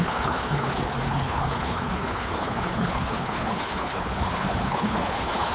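A motorboat's engine running low and steady, mixed with wind noise on the microphone.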